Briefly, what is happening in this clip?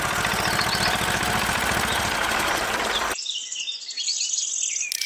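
A miniature model tractor's small electric motor runs with a steady whirring noise in several stretches that start and stop abruptly. In the quieter gaps between them, birds chirp and there are light clicks and rustles.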